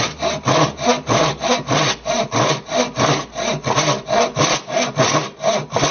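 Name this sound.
hand saw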